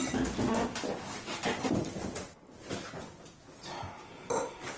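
Forks and knives clicking and scraping on plates during a meal, with a loud ringing clink of metal on glass or china at the start and another sharp clink about four and a half seconds in.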